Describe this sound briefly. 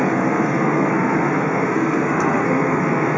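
Steady cabin noise inside an Airbus A320 on the ground: its twin jet engines at low taxi power and the cabin air, an even rumble with a low hum.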